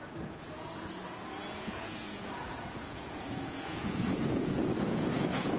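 Distant Toyota Vitz SCP10's 1.0-litre four-cylinder engine revving up and down as it is driven hard round a gymkhana course. From about four seconds in, wind buffeting the microphone becomes the loudest sound.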